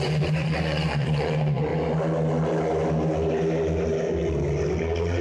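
Several speedway motorcycles, 500 cc single-cylinder methanol engines, racing at full throttle around the dirt oval: a loud, dense engine note whose pitch rises and falls gently as the riders go through the bend and down the straight.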